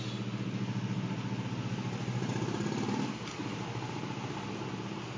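A steady low mechanical hum, like an engine running at idle, with a brief knock a little under three and a half seconds in.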